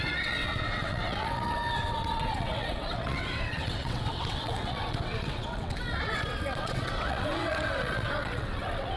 National Taiwan University, Taipei City - Next to the volleyball court
Next to the volleyball court
Da’an District, Taipei City, Taiwan, 25 July